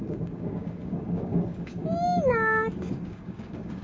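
Thunder rumbling over the first three seconds, fading out toward the end. About two seconds in, a single drawn-out high call rises and then falls in pitch.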